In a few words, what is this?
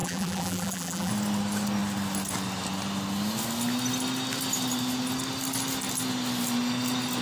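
hum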